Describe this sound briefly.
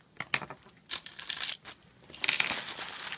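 Plastic bubble wrap crinkling and rustling as it is handled and unwrapped from around a snow globe, with a few sharp clicks and clinks.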